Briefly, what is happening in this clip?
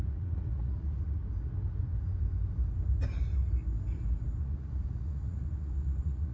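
Steady low rumble inside a moving Amtrak passenger car as the train rolls along the track.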